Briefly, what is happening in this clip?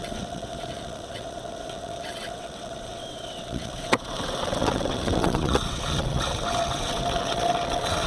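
Small live-steam model boat running under way.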